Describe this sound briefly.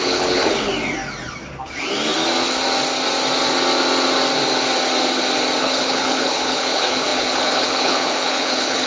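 Electric pressure washer motor running steadily as the panel of a window-type air conditioner is sprayed.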